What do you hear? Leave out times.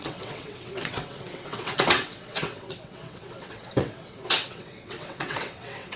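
A cardboard product box being opened by hand: its flaps pulled back and a paper insert handled, giving several sharp crackles and taps.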